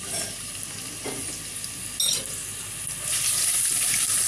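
Sliced onions sizzling as they fry in hot oil in a nonstick pan while being stirred with a silicone spatula. The sizzle is faint at first and grows louder about three seconds in, with a single sharp tap about two seconds in.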